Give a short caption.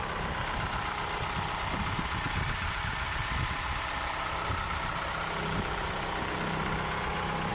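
2014 Isuzu NPR HD box truck's diesel engine idling steadily, with a light diesel clatter.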